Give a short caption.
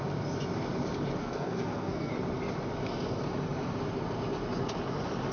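Steady cabin noise inside an Airbus A330-200 rolling along on the ground: an even rumble with a low engine hum from its Rolls-Royce Trent 700 engines at low thrust, and a few brief knocks and rattles.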